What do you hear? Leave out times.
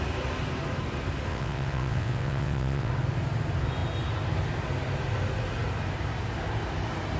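Steady low rumble of street traffic, with a few faint short toots now and then.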